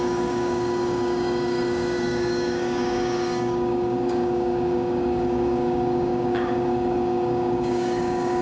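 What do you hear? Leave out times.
Jointer running steadily with a constant motor-and-cutterhead hum as holly board edges are jointed.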